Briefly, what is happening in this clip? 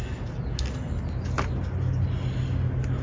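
Scattered light clicks and rattles of steel screwdriver bits being handled in a plastic bit case and fitted to a cordless drill, over a low steady background hum.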